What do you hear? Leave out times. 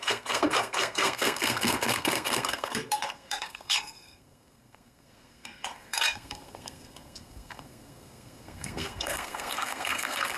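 A utensil working in a mixing bowl.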